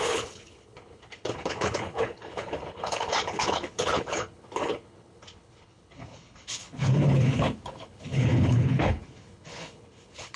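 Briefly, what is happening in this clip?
Kitchen clatter: scattered clicks and knocks of dishes, utensils and cupboards being handled.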